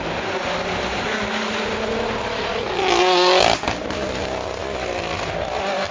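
Rally car engine revving hard through a hairpin. It is loudest and high-pitched for about half a second, three seconds in, as it passes close, then drops back to a steadier drone as the car pulls away.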